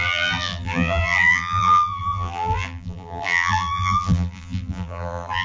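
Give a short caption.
Several hungry house cats meowing over one another for their food, calls rising and falling in pitch and repeating.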